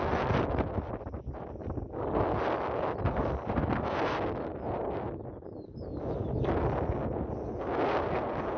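Wind buffeting a phone's microphone in gusts, a heavy rumbling rush that rises and falls, easing for a moment around the middle.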